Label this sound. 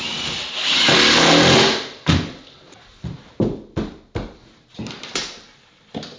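cordless drill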